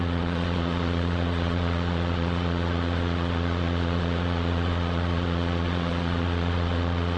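Grumman AA-5 single-engine light plane's engine and propeller droning steadily at climb power, one even low drone that holds its pitch throughout.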